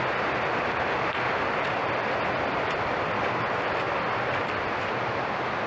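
Steady rushing of a small waterfall and rocky mountain stream, with a few light clicks, the sharpest just over a second in.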